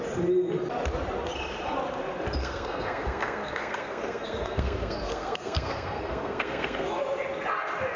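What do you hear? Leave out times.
Table tennis balls clicking off bats and tables in a sports hall where several games are in play at once, over background chatter of many voices.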